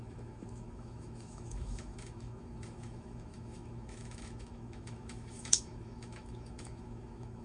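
Small hand scissors snipping at plastic packaging, with faint scattered clicks and rustles and one sharp click about five and a half seconds in.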